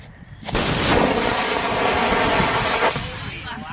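Model rocket motor igniting and launching the rocket off its pad: a sudden loud rushing noise about a second in that lasts a couple of seconds, then fades as the rocket climbs.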